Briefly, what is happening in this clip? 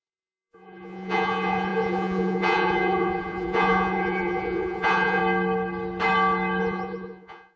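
A large church bell tolling.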